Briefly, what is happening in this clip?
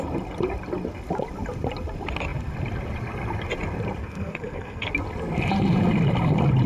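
Scuba diver breathing through a demand regulator underwater: a short hiss on each inhalation.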